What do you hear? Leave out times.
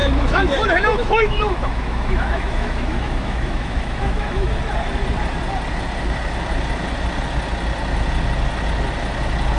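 Lorry engines idling close by, a steady low rumble.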